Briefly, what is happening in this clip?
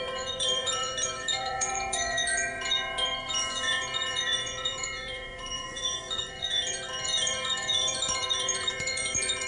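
Chimes played by hand, with many bright metallic notes struck in quick succession and ringing over one another.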